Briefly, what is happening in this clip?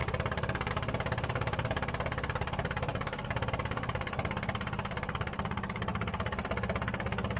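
Boat engine running steadily at constant speed.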